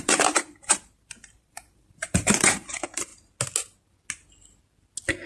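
Tarot cards being laid down and slid into a row on a tabletop: scattered light clicks and taps in small irregular clusters, the sharpest one a little before the middle.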